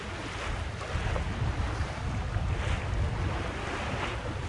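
Wind buffeting the microphone and the sea rushing along the hull of a small trailer sailer under sail in choppy water, the wash swelling every second or two.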